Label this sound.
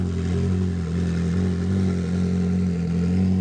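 car engine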